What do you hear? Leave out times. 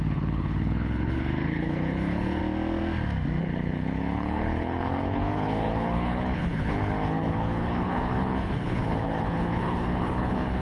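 2013 Ducati Hypermotard SP 821's L-twin engine through a Termignoni full race exhaust, ridden hard through the gears: the engine note climbs and drops at each shift several times.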